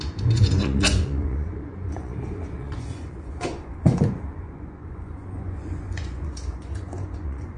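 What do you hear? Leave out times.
Hands fitting a front wheel holder arm to the plastic deck of a twin suction-cup bike rack mount and turning the assembly over: scattered clicks and knocks of metal hardware and plastic parts, over a steady low hum.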